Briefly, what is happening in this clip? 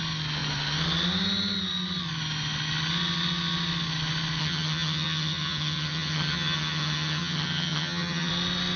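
Dead Cat quadcopter's electric motors and propellers whining in flight.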